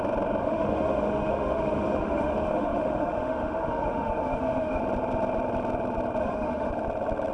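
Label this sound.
motorcycle engine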